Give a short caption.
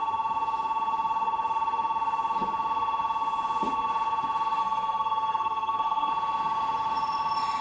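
Omi Railway 820-series electric train running into the platform, its wheels clacking over rail joints over a steady whine.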